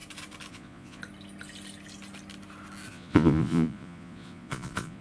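Wine glasses being handled on a table: light glass clinks, then about three seconds in a short, loud splash of wine poured into a glass, followed by a few sharp knocks as glass or bottle is set down.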